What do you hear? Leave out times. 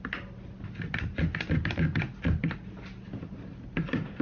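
Large one-handed trigger bar clamps being worked and ratcheted tight across glued shelf boards.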